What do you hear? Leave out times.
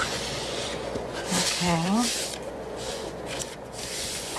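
Hands rubbing and sliding over a folded paper bag, pressing its creases flat, with paper scraping against the tabletop in a steady rubbing sound.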